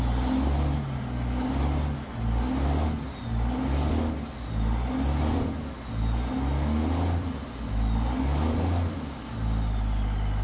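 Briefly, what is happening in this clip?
Cummins turbo-diesel engine running just after its first start on newly rewired fuse and injection-pump circuits.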